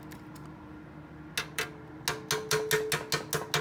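A hand tool rapidly striking a freshly welded sheet-steel patch on a rusted steel engine valve cover, each blow ringing metallically. The strikes start about one and a half seconds in and settle into about five a second, knocking on the weld to see whether the patch holds.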